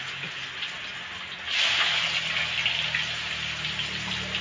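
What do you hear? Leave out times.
Tofu going into hot oil in a wok and sizzling.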